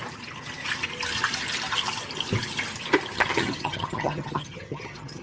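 Water pouring in a steady stream from a tipped fish tank into a stainless steel sink, splashing around the drain as the dirty tank water is emptied.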